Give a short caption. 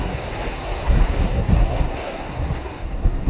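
Wind buffeting the microphone in uneven gusts over the steady rush of waves and water past a sailing catamaran under way.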